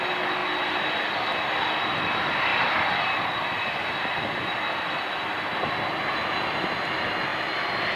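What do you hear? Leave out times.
Boeing 747-400's four General Electric CF6 turbofans running at low power, a steady jet noise with a high whine.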